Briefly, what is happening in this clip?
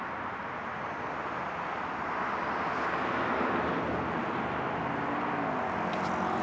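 Road traffic going by.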